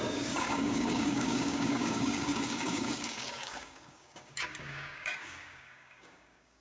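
Kohler toilet flushing: a sudden loud rush of water that holds for about four seconds, then dies away. Two sharp clicks come a little after four and a half and five seconds in.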